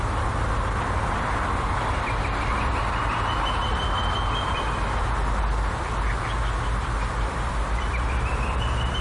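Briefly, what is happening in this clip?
BNSF diesel freight locomotive approaching with a steady low engine rumble.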